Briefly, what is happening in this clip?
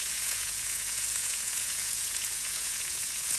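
Food sizzling in a pan, a steady frying hiss with a few light clicks.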